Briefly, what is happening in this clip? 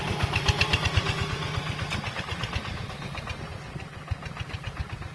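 Single-cylinder diesel engine of a two-wheel walking tractor running under load while ploughing dry soil, with a fast, even putter.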